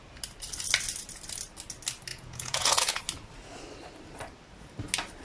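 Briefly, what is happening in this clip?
Small plastic bag of diamond-painting drills crinkling and rustling as it is handled, with a few light clicks. The rustles come irregularly.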